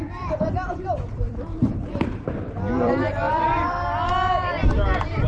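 A single sharp pop of a baseball pitch caught in the catcher's mitt, about two seconds in, with spectators' voices calling out around it.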